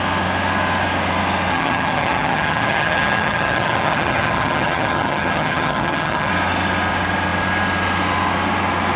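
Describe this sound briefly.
Engine of a remote-control tracked mobile home mover (Layton Remote-Trax) running steadily as the crawler pushes a manufactured home into place.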